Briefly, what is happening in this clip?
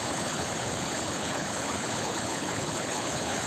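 Steady, loud rush of water overflowing a dam spillway in a wide curtain and falling into churning foam below.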